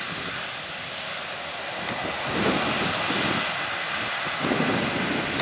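Two Claas Lexion 7500 combine harvesters running while cutting and threshing oilseed rape: a steady machine drone with a faint high whine, growing louder about halfway through as they come closer.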